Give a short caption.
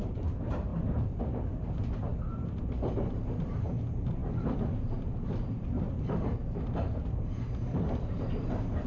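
Ride noise inside a passenger car of the Resort Shirakami train, an HB-E300 series hybrid railcar set, running along the line. It is a steady low rumble with frequent irregular clicks and knocks from the wheels on the track.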